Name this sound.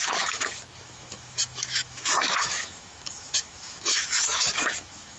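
page turning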